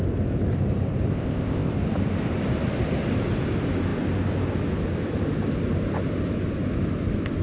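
Wind buffeting the microphone in a steady low rumble, over the continuous wash of ocean surf.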